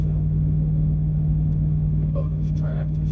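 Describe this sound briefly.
Car cabin noise while driving: a steady road and engine rumble.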